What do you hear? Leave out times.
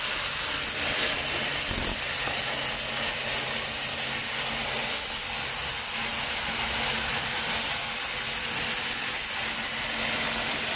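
Handheld electric chipping hammer (a small jackhammer) with a pointed chisel bit, hammering continuously as it chips the surface off a concrete wall.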